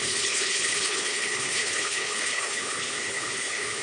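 Wet ground onion, ginger and garlic masala paste dropped into hot spiced oil in an aluminium pressure cooker: a loud sizzle breaks out all at once just after the start and carries on as a steady hiss.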